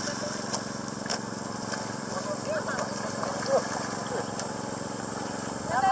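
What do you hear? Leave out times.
Indistinct voices of a group of people calling to one another, over a steady low hum.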